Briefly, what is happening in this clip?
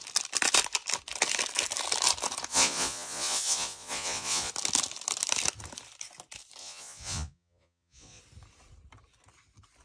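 Plastic cellophane wrapper of a Panini Prizm basketball cello pack being torn open and crinkled by hand.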